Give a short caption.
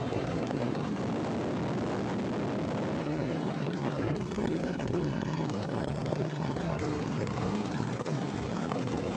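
Several car engines running as a group of cars laps a race circuit, heard under a constant wash of noise with no break.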